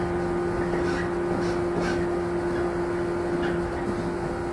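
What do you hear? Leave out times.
JR 115-series electric motor car (KuMoHa 115-320) running along the line, heard from inside the car.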